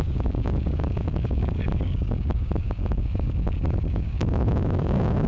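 Moving car, heard through an open window: a steady low road-and-wind rumble with crackling wind buffeting on the microphone. About four and a half seconds in it turns abruptly into a louder, fuller rush.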